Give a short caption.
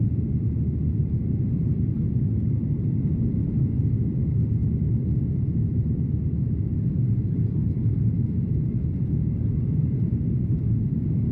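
Boeing 737-800 cabin noise in the climb: a steady low drone of its CFM56-7B engines and airflow, heard inside the cabin, with a faint steady high whine over it.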